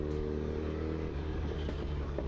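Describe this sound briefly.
Kawasaki Z900's inline-four engine running under way.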